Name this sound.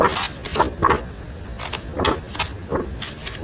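paper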